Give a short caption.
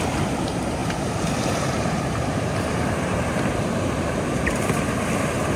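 Steady rushing of a fast river through whitewater rapids.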